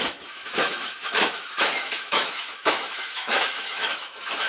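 A round wire bird cage being stomped flat under boots: repeated rattling, crunching wire impacts, about two a second.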